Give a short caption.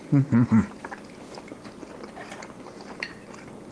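A person eating a rolled pancake with knife and fork.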